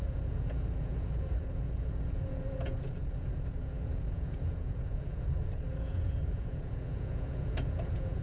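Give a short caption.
Diesel engine of heavy logging equipment running steadily with a low drone.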